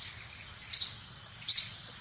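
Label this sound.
bird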